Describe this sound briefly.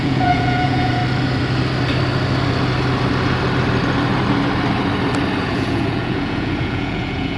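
Duewag BR628 diesel multiple unit passing: its diesel engines hum steadily over the rumble of wheels on the rails.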